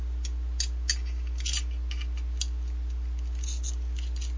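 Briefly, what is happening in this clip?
Sparse small clicks and taps of a folding Torx key set and a metal airsoft gearbox shell being handled while the shell screws are driven.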